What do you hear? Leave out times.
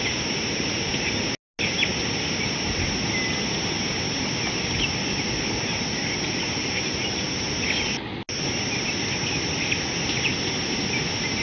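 Outdoor bush ambience: many small birds chirping over a steady high-pitched insect drone and a light hiss. The sound cuts out completely for a moment several times.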